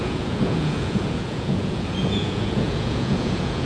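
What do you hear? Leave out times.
Steady low rumble of a long escalator running downward, heard while riding it, with a crackly rustling texture over it.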